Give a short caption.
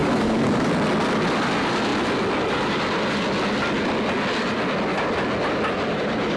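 LSWR S15 4-6-0 steam locomotive working a train, its exhaust growing steadily louder as it approaches.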